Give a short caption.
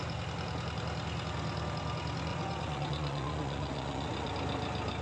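Case 430 farm tractor engine running steadily as the tractor manoeuvres with its front loader.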